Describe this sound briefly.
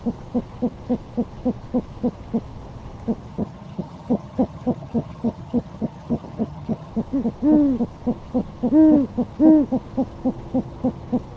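Great horned owls hooting.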